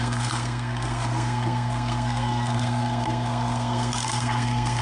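Omega J8006 masticating juicer running with a steady, quiet motor hum as its slow auger crushes celery. A few short, sharp crackling clicks stand out over the hum.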